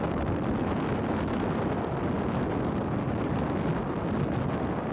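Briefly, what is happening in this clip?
Steady loud rush of wind and road noise in a moving car, buffeting the microphone.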